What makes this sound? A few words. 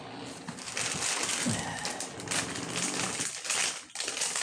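plastic packaging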